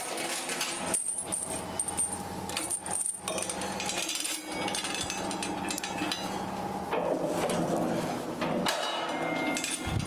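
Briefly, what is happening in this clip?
Steel chain rattling and metal clanking against a steel forklift work basket and the fork carriage as the basket is secured to the forks, with many irregular knocks and clinks.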